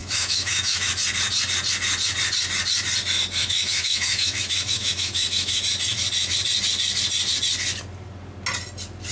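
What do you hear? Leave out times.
A steel knife blade (a South American asado knife) stroked rapidly back and forth on a water-soaked whetstone during sharpening, making a wet grinding rasp. The strokes come in long runs broken by several short pauses.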